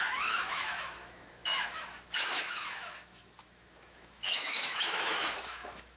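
Electric motor and gears of an Axial Wraith RC rock racer whining in several short throttle bursts, the pitch rising and falling with each burst. The sound cuts off suddenly near the end.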